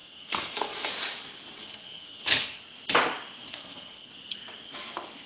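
Hardened Sculptamold being pried and broken by hand off pink foam insulation board: scratchy scraping about half a second in, then two sharp cracks a little past two and two and a half seconds in, and a few small clicks. Laid over wet primer, it is bonded so firmly that it breaks rather than peels off.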